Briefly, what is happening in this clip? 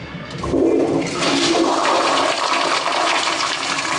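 Brand-new Zurn commercial toilet flushing.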